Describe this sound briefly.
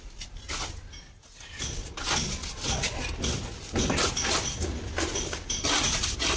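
Steel masonry trowels scraping and tapping wet cement-sand mortar along the top of a brick wall, with bricks being set down into the mortar.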